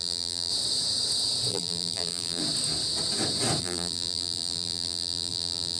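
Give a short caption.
Steady high-pitched insect chorus, with a few light clicks and knocks as a plastic washing-machine drain hose fitting is handled.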